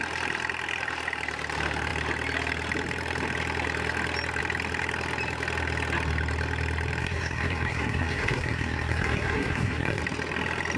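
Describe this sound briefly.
1941 Caterpillar D2 crawler's four-cylinder D3400 diesel running steadily under load as it pulls a two-bottom moldboard plow.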